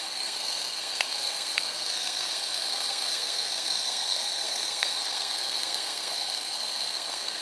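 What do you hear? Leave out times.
Homemade 12-volt smoke generator running: its small pump motor gives a steady high whine over a hiss, with scattered faint ticks.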